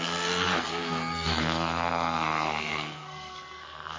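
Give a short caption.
Goblin Kraken electric RC helicopter flying 3D aerobatics: rotor blade buzz and motor whine, the pitch rising and falling with each manoeuvre.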